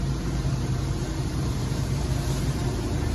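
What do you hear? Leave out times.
Diesel-hauled freight train approaching, the locomotive's engine rumble growing louder as it nears.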